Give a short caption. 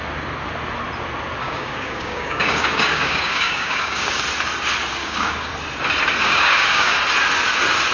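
Caterpillar demolition excavator running, with its demolition jaw working on a steel roof truss.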